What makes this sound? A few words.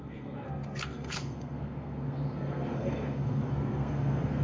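rifle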